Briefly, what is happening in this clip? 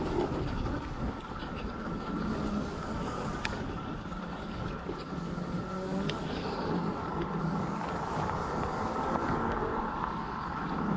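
Scooter being ridden, its motor running steadily under road noise, with small rises and falls in level.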